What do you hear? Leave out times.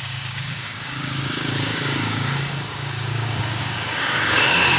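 Engine running.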